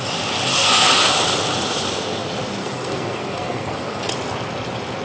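Boiled milk poured in a steady stream into a steel pot of hot fried masala and potato: a faint splashing hiss that swells about a second in, then settles to a quiet, even pour.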